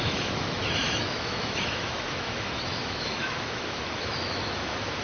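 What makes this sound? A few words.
surf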